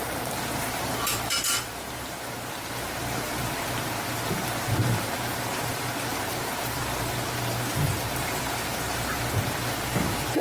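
Fried tofu and long beans simmering in sauce in a frying pan, a steady sizzling hiss. A few sharp clicks come about a second in and again near the end.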